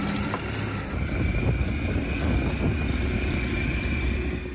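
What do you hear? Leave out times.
Telehandler's diesel engine running steadily as it works, with scattered knocks and clatter.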